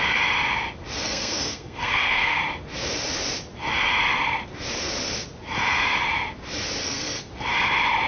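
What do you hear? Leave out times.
A woman breathing deep and rhythmically as she moves through seated spinal flexes.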